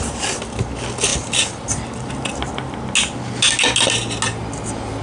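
A hand rubbing and pressing crushed biscuit crumbs in a pan: gritty scraping and rustling in short strokes, with small knocks against the pan, busiest and loudest about three and a half seconds in.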